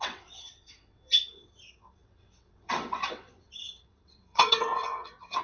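A few short rattles and clatters of an African grey parrot's wire cage and its feeding cups being handled. The loudest noise, near the end, carries a short pitched squawk from the parrots.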